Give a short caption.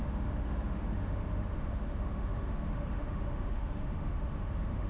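Volvo B7TL double-decker bus under way, heard from the upper deck: the steady, loud drone of its six-cylinder diesel with a constant vacuum-cleaner-like whine on top, the 'hoover' sound, over road rumble.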